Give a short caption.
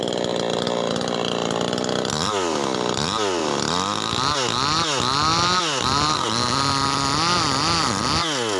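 Small two-stroke chainsaw warming up before work.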